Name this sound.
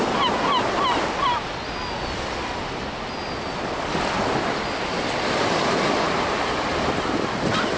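ocean surf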